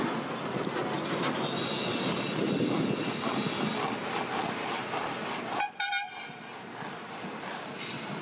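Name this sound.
traffic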